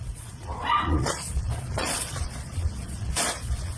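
Dry banana leaves and trunk sheaths being ripped off by hand: three sharp, crackling tears about a second apart.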